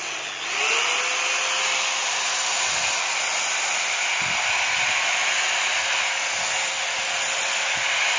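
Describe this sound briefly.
Makita corded electric chainsaw.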